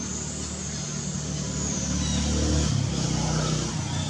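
A motor vehicle passing, its engine rumble getting louder to a peak about three seconds in and then falling away, over a steady high-pitched hiss.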